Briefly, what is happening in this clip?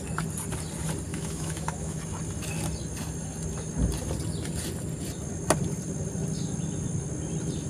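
Outdoor ambience: a steady high-pitched insect drone over a low steady hum, with a few sharp clicks and light rustles.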